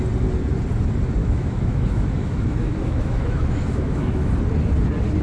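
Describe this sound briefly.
City street ambience: a steady low rumble of traffic with no distinct events.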